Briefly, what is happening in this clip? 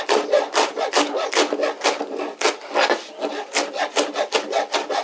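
Chef's knife slicing folded kale leaves into thin strips on a plastic cutting board.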